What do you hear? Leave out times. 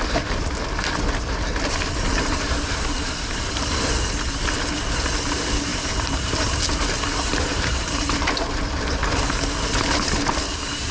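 Mountain bike ridden down a dirt singletrack: a constant rush of wind on the microphone and tyres on the ground, with frequent rattles and knocks as the bike goes over roots and bumps and a steady hum underneath.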